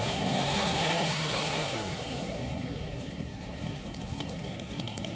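Chainsaw engine revving up and down twice, then running on more quietly from about one and a half seconds in, as the fallen tree is cut up.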